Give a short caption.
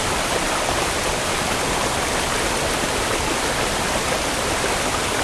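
A steady, even rushing noise with no distinct events, unchanging in level throughout.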